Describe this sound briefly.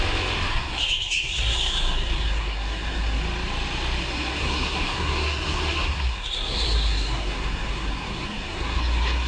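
Go-kart engine running at racing speed, heard through a kart-mounted action camera with a heavy, steady low rumble.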